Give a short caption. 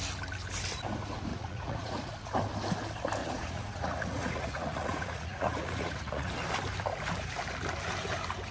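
Shallow stream flowing over stones with a steady trickling rush, with a few light knocks scattered through it.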